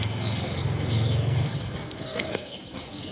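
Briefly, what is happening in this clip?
Birds chirping, with scattered clicks and knocks as a fusion splicer and an aluminium ladder are handled.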